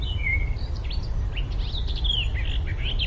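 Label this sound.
birds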